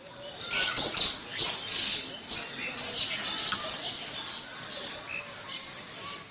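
Small birds chirping, a string of short falling chirps, with a few sharp clicks about half a second in.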